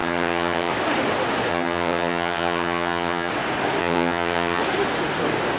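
Steady rushing din of a rowing ergometer race in a sports hall: many ergometer flywheels spinning together, with indistinct crowd voices in it.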